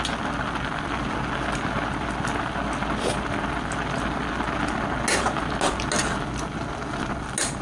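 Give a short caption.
Soybeans simmering in braising liquid in a pot, a steady bubbling.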